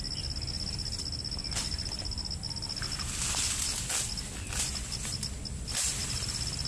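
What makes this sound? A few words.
chopping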